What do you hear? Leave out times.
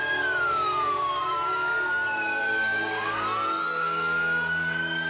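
Police car sirens on wail.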